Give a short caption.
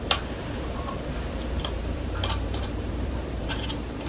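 Hard plastic toy egg clicking as a child twists and pries its zig-zag seam apart by hand.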